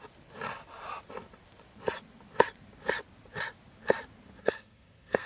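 A cleaver-style kitchen knife chopping bacon on a wooden cutting board: a steady run of sharp knocks, about two a second, as the blade cuts through the meat and strikes the board.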